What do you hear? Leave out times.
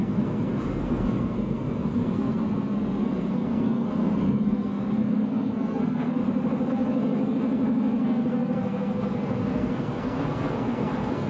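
Diesel engines of an Erfurter Bahn Regio-Shuttle railcar running, a steady low hum.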